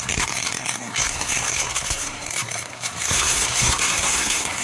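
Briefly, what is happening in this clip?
Shark Navigator upright vacuum running with a steady motor hum while it sucks up dry debris, which crunches and rattles through it in a dense stream of clicks, with a few short lulls. Close-miked on the vacuum and at the floor.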